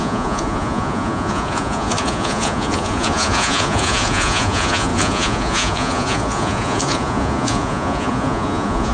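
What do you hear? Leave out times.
Metal knife and fork cutting fried food on a disposable tray: scattered sharp clicks and scrapes of cutlery against the tray, with crisp crunches, bunched into a few busy spells.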